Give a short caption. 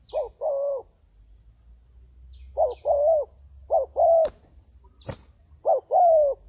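Two spotted doves fighting, their wings beating and slapping in scattered sharp strokes.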